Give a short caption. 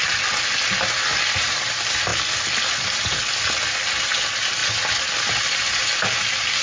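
Chicken drumsticks frying in oil with ginger and onion in a non-stick wok: a steady sizzle as they brown, stirred with a spatula, with a few sharp clicks of the spatula against the pan.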